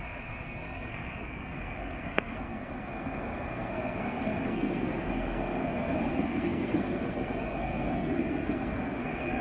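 Alstom Citadis low-floor tram passing close by, its wheel-and-motor rumble swelling to a peak through the middle and easing off near the end, over a steady high whine.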